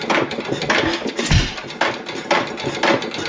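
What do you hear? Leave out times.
1920s 2-horsepower Headless Witte hit-and-miss engine running warm.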